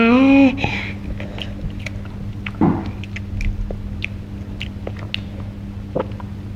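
A toddler's voice: one long vocal sound rising in pitch for about a second, with his mouth full of food, then a short grunt about two and a half seconds in. After that, quiet chewing and small wet mouth clicks as he eats crumbly food with his fingers.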